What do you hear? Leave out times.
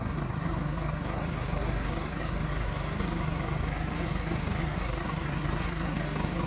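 A fishing boat's engine running steadily with a low, even knocking beat.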